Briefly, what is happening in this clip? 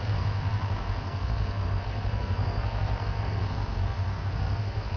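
Motorcycle engine running steadily at low revs, close by, with a constant low hum and road noise over it.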